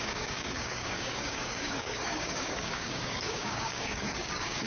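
Steady rain falling on standing floodwater, an even hiss with no separate strikes.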